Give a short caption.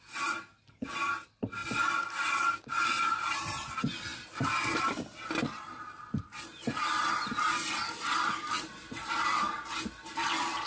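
Cow being milked by hand.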